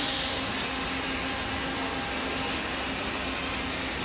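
Steady workshop background drone with a constant low hum, and a short hiss near the start.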